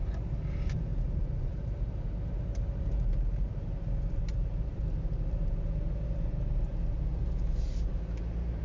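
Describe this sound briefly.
Car driving on a wet road heard from inside the cabin: a steady low engine and tyre drone.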